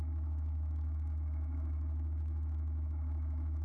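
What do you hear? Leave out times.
A boat's engine idling steadily, a deep even hum with no change in pitch.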